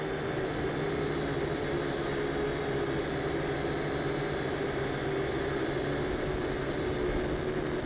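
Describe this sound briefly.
Quadcopter drone's electric motors and propellers buzzing steadily, picked up by the drone's own onboard camera, with a slight waver in pitch now and then as it manoeuvres.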